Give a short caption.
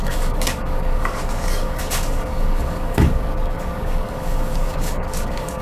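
Trading cards being handled and laid on a table by gloved hands: scattered light clicks and rustles.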